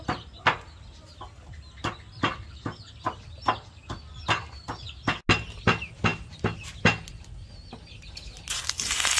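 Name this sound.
chopping and frying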